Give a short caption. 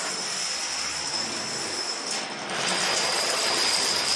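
Chain of toppling dominoes and playing cards.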